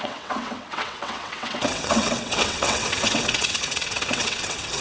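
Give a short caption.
A long chain of sticky notes peeling apart one after another and fluttering down a box, a fast, dense patter of small paper flaps and sticky-strip peels.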